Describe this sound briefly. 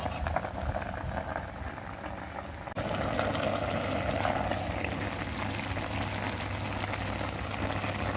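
Pork and jackfruit curry simmering in a wok.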